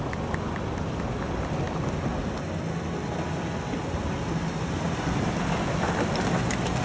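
Shallow river water rushing and splashing over rocks close to the microphone, a steady dense rush.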